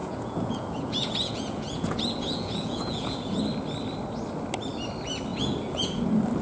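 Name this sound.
bird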